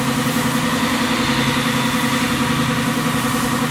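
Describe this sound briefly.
Air compressor running with a steady, constant hum, supplying a paint spray gun. Short pulses of spray-gun air hiss come and go over it.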